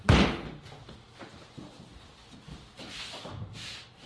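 Pizza dough being slammed and kneaded on a flour-covered folding table: one loud thud just after the start, then a few lighter knocks and some rubbing.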